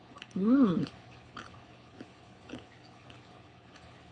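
A short hummed vocal sound, rising then falling in pitch, about a second in. It is followed by a few sharp, faint crunching clicks as a crunchy Necco candy wafer is chewed.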